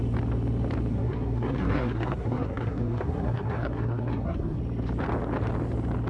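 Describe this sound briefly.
Fishing boat's engine running steadily under way, a constant low hum, with wind buffeting the microphone and water rushing along the hull.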